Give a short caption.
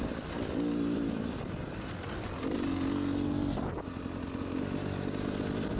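Beta Xtrainer two-stroke dirt bike engine under way, revving up and falling back again and again with the throttle as the bike is ridden along a dirt trail.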